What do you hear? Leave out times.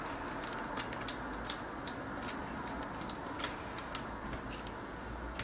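Small scattered clicks and taps of a screwdriver and screws as the last screws come out of a camcorder's bottom panel.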